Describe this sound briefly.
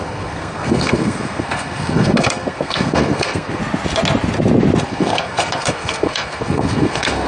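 Metal tools clinking and knocking on a Royal Enfield Classic 500's rear axle as it is undone and driven out with a steel rod.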